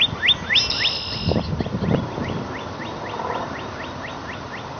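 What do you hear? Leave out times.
Male northern cardinal singing from a treetop.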